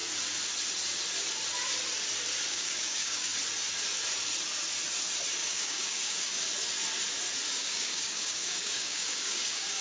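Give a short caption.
Battery-powered Tomy Trackmaster / Plarail toy train running steadily: its small electric motor gives an even, high-pitched whirring hiss.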